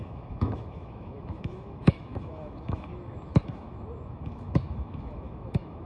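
A basketball bouncing on an outdoor court: about six separate sharp bounces at uneven intervals. The loudest come about two seconds in and past the middle.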